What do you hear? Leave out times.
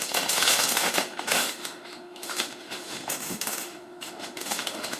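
Small Lego pieces clicking and rattling as they are shaken out of a plastic polybag onto a hard table.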